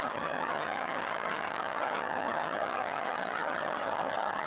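Laugh track of a crowd laughing steadily.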